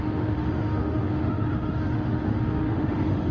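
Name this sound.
jet aircraft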